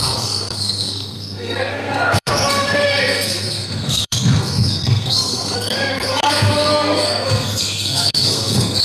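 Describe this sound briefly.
Basketball bouncing on a hardwood court during live play, with repeated short knocks of the ball in a large gym hall, amid players' and spectators' voices.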